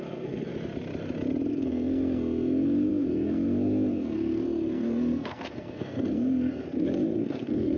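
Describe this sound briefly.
Beta Xtrainer two-stroke dirt bike engine being ridden on rough trail, its pitch rising and falling constantly with the throttle. There are a few sharp knocks and some clatter.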